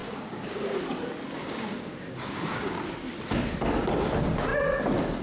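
Besom brooms sweeping across a stage floor in repeated scratchy brushing strokes, growing louder and heavier a little past halfway through.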